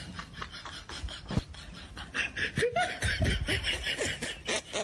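Close, stifled snickering laughter, with short vocal bursts that are loudest a few seconds in, over a fast, steady run of clicks.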